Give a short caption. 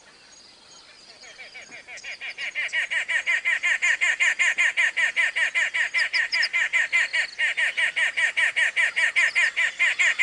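Bush ambience: scattered small bird chirps and whistles over a faint steady high insect-like tone.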